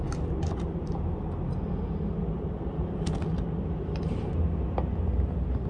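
Large kitchen knife cutting long strips through a starch-coated slab of hazelnut Turkish delight: faint, scattered clicks and soft taps as the blade presses down and meets the tray beneath.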